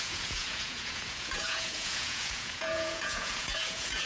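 Stir-fry in a hot wok: noodles and vegetables sizzling steadily while a metal wok spatula scrapes and clanks against the pan several times, each stroke ringing briefly.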